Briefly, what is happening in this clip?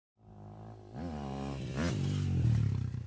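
Dirt bike engine revving hard as it accelerates.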